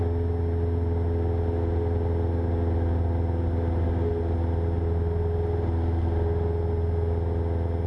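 Steady drone of a Cessna 172 Skyhawk's engine and propeller in the cabin at climb power, heard through the headset intercom.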